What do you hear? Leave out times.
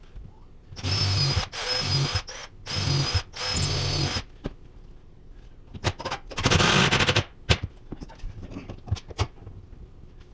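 Cordless drill driving screws in two sets of short trigger pulls, four or five quick runs each with a steady high whine. Scattered knocks and clicks of handling in between.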